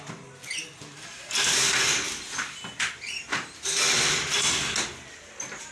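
Hand screen-printing on foam flip-flop soles: a squeegee scraping across the silk screen in two long strokes, with sharp knocks as the wooden screen frame is set down on and lifted from the wooden table.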